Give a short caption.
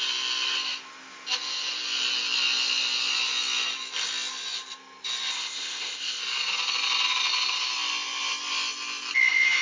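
Small wood lathe spinning a wooden spindle blank while a carbide-insert cutter in a tool post turns it: a steady motor hum under a scraping, hissing cut.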